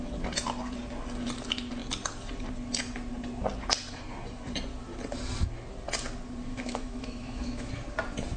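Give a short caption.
Close-miked chewing and biting of soft chocolate cake, with irregular wet smacks and clicks of the mouth. A steady low hum runs underneath.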